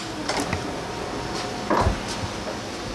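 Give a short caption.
A run of sharp clicks and knocks: a door swinging and latching.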